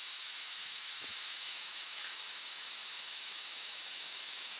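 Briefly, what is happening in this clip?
Fiber laser cutting machine cutting 10 mm copper plate: a loud, steady high hiss of the assist-gas jet blasting from the cutting nozzle through the kerf.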